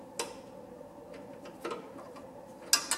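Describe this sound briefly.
Scattered clicks and knocks of metal tools and machine parts being handled.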